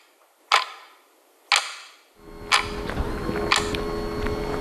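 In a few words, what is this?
clock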